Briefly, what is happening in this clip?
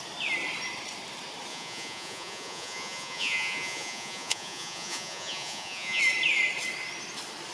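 Short high-pitched animal calls, each sweeping down in pitch, about seven in all.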